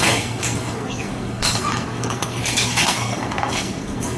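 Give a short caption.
Metal weight plates and barbells clinking and clanking in a weight room: a string of short metallic clinks.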